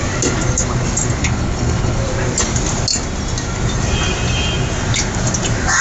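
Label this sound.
crow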